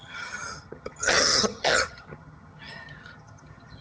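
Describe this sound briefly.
A man coughing.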